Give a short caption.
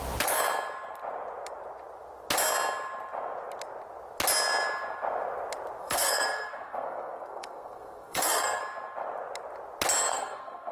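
Taurus TX22 .22 LR pistol fired unsuppressed.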